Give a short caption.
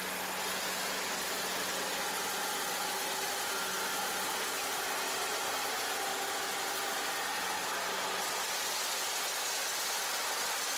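Kubota combine harvester running steadily as it cuts and threshes lodged rice, a loud even machine noise with a steady low hum.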